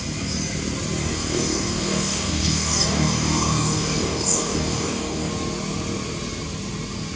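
A motor engine running steadily as a low hum, swelling a little about three to four seconds in, with a few short high chirps.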